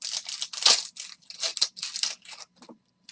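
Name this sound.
card pack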